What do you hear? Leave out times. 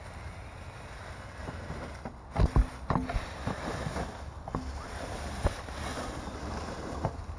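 Scale RC crawler truck knocking and clattering against the terrain.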